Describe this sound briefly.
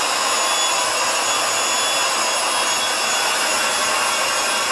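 Handheld electric air pump running steadily, blowing air into the valve of a vinyl inflatable animal chair as its head fills. A constant whirring rush with a thin high whine over it.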